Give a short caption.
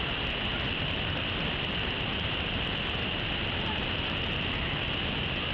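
Steady loud rushing of a large mountain river's white-water rapids below a bridge, an unbroken roar with a hissy edge.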